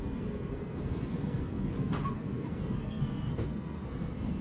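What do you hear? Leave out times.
KSR Bengaluru–Ernakulam Intercity Express chair-car coaches passing close on the adjacent track: a steady rumble of wheels on the rails.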